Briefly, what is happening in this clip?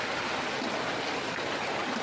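Steady rushing background noise like running water, with a few short crackles.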